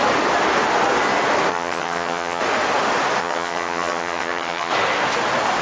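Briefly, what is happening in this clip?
Steady, even outdoor ambient noise of a busy waterfront, with no single distinct sound standing out.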